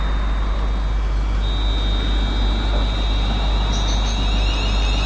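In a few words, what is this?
electric train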